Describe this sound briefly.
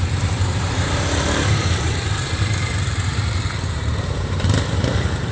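A line of motorcycles, several of them BMW touring bikes, riding slowly past one after another, their engines running steadily.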